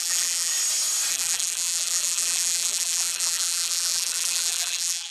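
Handheld circular saw with a diamond blade cutting through a Boral Cedar Lite concrete roof tile, loud and steady. About five seconds in, the cut ends and the blade winds down with a falling whine.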